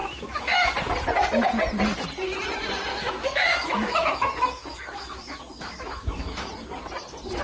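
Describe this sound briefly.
Chickens clucking and squawking in a mixed flock with roosters.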